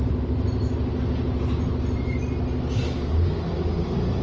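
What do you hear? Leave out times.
Cabin sound of a 2007 New Flyer D40LFR diesel city bus under way: a steady drone of engine and road rumble, with the engine note drifting up and down. Four sharp clicks or rattles are spaced through it.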